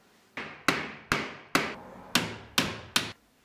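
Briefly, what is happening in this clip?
Hammer striking a wooden frame of timber battens: a single blow.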